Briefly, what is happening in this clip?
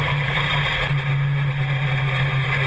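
Dirt modified race car's V8 engine running at speed, heard from inside the cockpit, its pitch rising and falling a few times on and off the throttle.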